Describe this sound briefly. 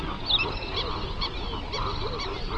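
A large flock of flamingos honking and chattering, a dense, unbroken mass of many overlapping short calls.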